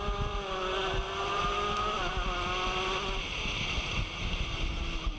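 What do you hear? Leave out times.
Race-prepared two-stroke Yamaha DT motorcycle engine at full throttle. Its pitch climbs through each gear and drops back at every upshift, under a heavy wind rush on the microphone.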